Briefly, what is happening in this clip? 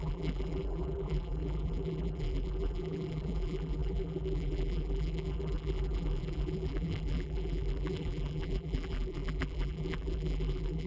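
Wind rushing over the microphone of a handlebar-mounted camera on a road bike at speed: a loud, steady, low rumble.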